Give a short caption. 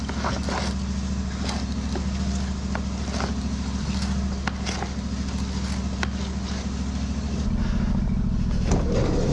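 Drain jetter's engine running steadily with a low hum.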